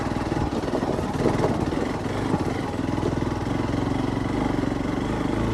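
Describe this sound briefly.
Hero Xpulse 200 dual-sport motorcycle's single-cylinder engine running steadily while riding over rough rocky off-road ground.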